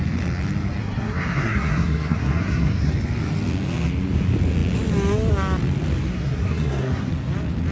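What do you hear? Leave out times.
Several motocross bikes racing on a sand track, their engines revving up and down as they pass and overlapping one another.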